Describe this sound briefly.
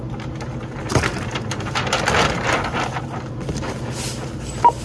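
Checkout-counter handling.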